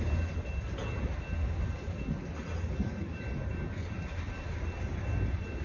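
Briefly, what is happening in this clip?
Freight cars rolling past at close range, their wheels on the rails making a steady low rumble.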